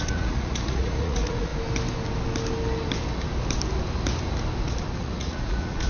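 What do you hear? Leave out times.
Outdoor background.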